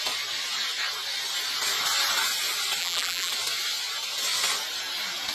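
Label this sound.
frying food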